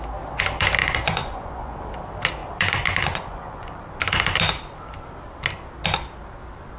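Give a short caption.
Keystrokes on a small mechanical numeric keypad.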